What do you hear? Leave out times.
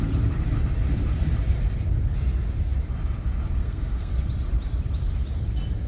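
Covered hopper cars of a CSX freight train rolling past, a steady low rumble of steel wheels on rail.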